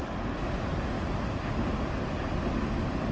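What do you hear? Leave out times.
Norfolk Southern freight train's covered hopper cars rolling steadily past, wheels running on the rails.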